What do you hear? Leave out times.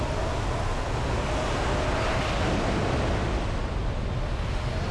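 Steady rush of flight airflow against a GoPro 10 muffled by a Windslayer foam cover during parakite gliding, mostly a deep rumble.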